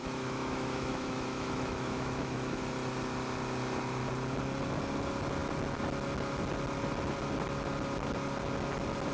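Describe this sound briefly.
Motorboat engine running at speed while towing an inflatable tube, its steady drone mixed with rushing water.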